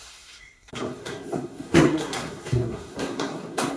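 A quick run of knocks, clatters and rattles as long metal frame parts are handled and knocked against each other on a wooden floor, starting about a second in, with the loudest knock about two seconds in.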